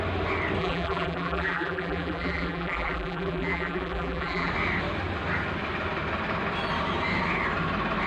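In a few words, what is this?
bird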